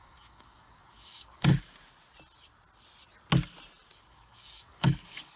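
Axe chopping into a log: three heavy strikes about one and a half to two seconds apart, each with a short ringing knock, and a fourth blow right at the end.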